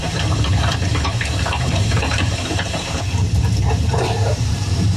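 Coconut chutney being ground by hand in a traditional stone grinder: a steady low rumble of the stone pestle turning in the stone basin, with scattered wet scrapes and small knocks of stone on stone.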